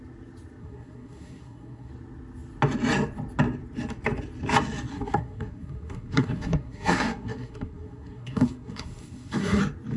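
Metal-cased gear motors being pushed and slid into 3D-printed mount blocks by hand: a string of irregular rubbing and scraping noises starting about two and a half seconds in.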